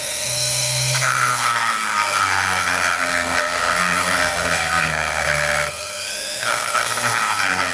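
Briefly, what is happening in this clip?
Cheap Dremel-style rotary tool with a cut-off disc grinding epoxy off the base of a small metal-cased circuit breaker. It alternates between a rough grinding rasp while the disc bites and a clean, high whine that rises as the motor speeds back up between passes.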